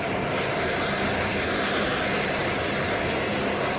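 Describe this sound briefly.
Boeing C-17A Globemaster III's Pratt & Whitney F117 turbofan engines running steadily on the ramp: a loud, even jet rush with a high whine.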